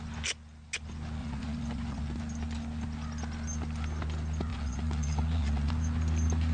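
Hoofbeats of a quarter horse trotting on a dirt track, a run of light, uneven clops over a steady low hum that grows louder. Two sharp knocks come about half a second and half a second in.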